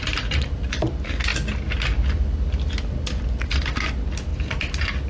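Hard plastic parts of a Hasbro Night Ops Ratchet Transformers figure clicking and rattling lightly as hands fold them and push them into place during its transformation into vehicle mode. The clicks are small and come irregularly, several a second.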